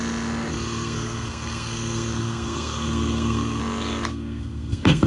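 Corded electric pet clippers with a No. 10 blade humming steadily while shaving a long-haired cat's fur, with the hiss of the blade cutting through the coat. The cutting hiss stops about four seconds in while the motor hum goes on, and two sharp knocks come near the end.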